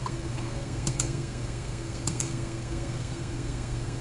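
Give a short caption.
About five faint computer mouse clicks, spaced irregularly, over a low steady hum.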